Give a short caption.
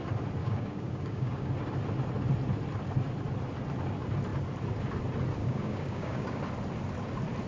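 Thunderstorm: steady rain with rolling thunder.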